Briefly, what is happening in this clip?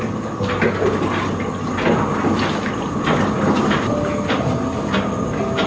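Thick raw lacquer (urushi) sap pouring and sloshing into a vessel, with irregular splashes and plops.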